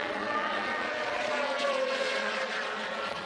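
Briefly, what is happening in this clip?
Race cars driving past on the circuit, several engines running at speed at once, their tones shifting slowly in pitch as the cars pass.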